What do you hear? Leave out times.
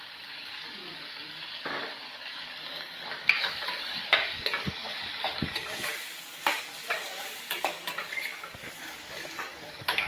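Onion and moong dal mixture frying in oil in a karahi with a steady sizzle. A metal spoon stirs it, scraping and clinking against the pan at irregular moments.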